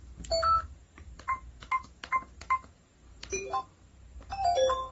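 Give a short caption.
LG Wine 3G flip phone's xylophone keypad tones: a short pitched xylophone note sounds for each key pressed.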